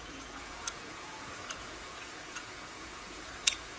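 Four faint, sharp clicks under a second apart over quiet room hiss, the last one near the end the loudest and doubled.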